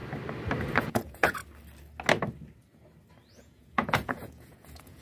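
Handling noise from a water-filled plastic bottle turned by hand on a concrete floor: a few separate sharp clicks and knocks, with a quieter stretch in the middle.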